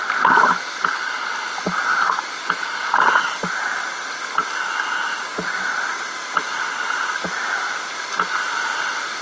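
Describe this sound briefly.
Small waves lapping and sloshing at the water surface beside a swamped boat.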